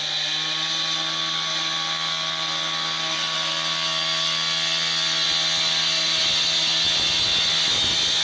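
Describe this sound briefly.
Two-stroke gas-powered cut-off saw running at high speed, dry-cutting a bluestone slab: a steady engine whine with a loud hiss of the blade grinding through stone.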